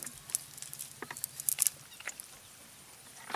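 A wet fishing net and the weed caught in it being handled and picked through by hand: irregular soft crackles and rustles, with a few sharper clicks.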